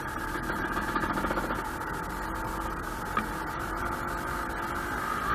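Dirt bike engine running faint and steady at light throttle while rolling along a trail, with one sharp knock a little past halfway.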